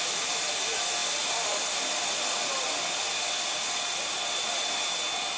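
C58 steam locomotive standing at the platform, hissing steam loudly and steadily. The hiss sits high, with a thin steady whistle-like tone running through it.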